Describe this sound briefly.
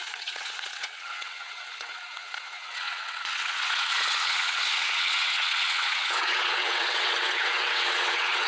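Chef's knife chopping potato and bell pepper on a wooden cutting board: about a dozen separate knocks with gaps between them.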